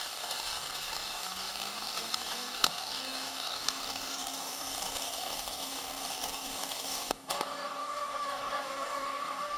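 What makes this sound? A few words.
welding carriage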